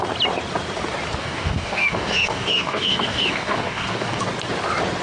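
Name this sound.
duckling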